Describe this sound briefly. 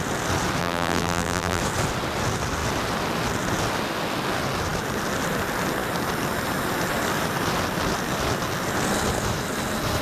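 Steady rush of wind over a camera mounted on a radio-controlled Twin Otter model in flight, with its two propellers running underneath.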